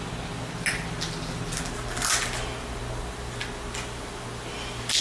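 Scissors snipping and king crab shell crackling as the legs are cut open and picked, a few scattered sharp clicks with the loudest about two seconds in and near the end. A faint steady low hum runs underneath.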